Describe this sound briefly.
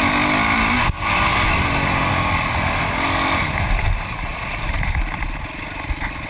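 Dirt bike engine under way on a rough trail, picked up close by a camera mounted on the bike.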